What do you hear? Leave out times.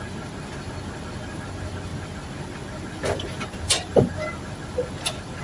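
Steady low rumble of outdoor background noise.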